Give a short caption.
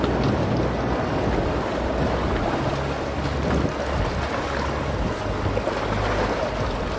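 Wind buffeting the microphone over choppy lake water lapping and splashing against shoreline rocks, a steady rushing noise with low rumble.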